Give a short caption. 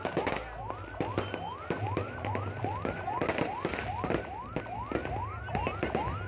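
An emergency vehicle's siren yelping.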